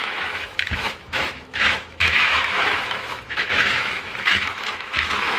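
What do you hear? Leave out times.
A spatula stirring Rice Chex cereal in a plastic mixing bowl: repeated irregular scraping and rustling strokes as the dry, partly chocolate-coated pieces tumble against the bowl.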